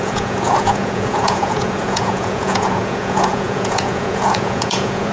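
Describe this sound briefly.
Small precision screwdriver working the metal hinge pins out of a VR headset's hinge: scattered light clicks and scratches of the bit in the screw heads.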